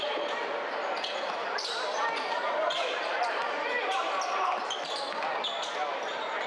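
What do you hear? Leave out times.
Indoor basketball game: a basketball bouncing on a hardwood court amid a steady mix of players' and spectators' voices, all echoing in a large hall.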